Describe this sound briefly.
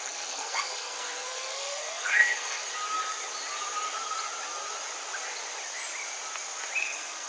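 Chaco chachalaca calling, fairly faint: a couple of rising notes early on.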